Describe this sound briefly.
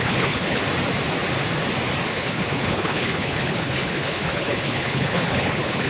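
Heavy rain pouring onto a wet street, a steady dense hiss.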